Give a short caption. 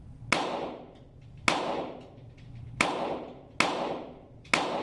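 .22 Walther GSP target pistol shots heard from beside the targets.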